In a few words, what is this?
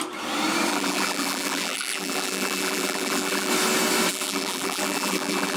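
shop vacuum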